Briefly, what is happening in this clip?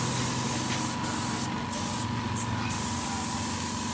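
Compressed-air spray gun hissing as it sprays clear coat onto a bike frame, the hiss stopping briefly and starting again many times as the trigger is released and pulled, over a steady hum and a thin whine.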